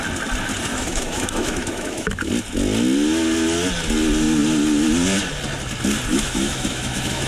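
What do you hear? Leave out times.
KTM enduro dirt bike engine pulling along a trail, its revs rising and falling with the throttle.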